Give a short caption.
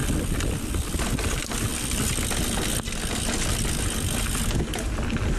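YT Capra mountain bike ridden along a dirt trail: steady tyre and riding noise with scattered sharp clicks and rattles, and wind rushing over the camera's microphone.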